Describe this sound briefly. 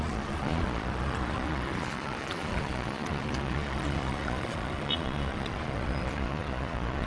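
Steady street traffic noise rising from the road below.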